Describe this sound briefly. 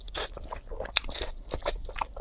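Close-miked eating of pork tail: biting and wet chewing of skin, meat and gristle, heard as a dense run of short smacks and clicks.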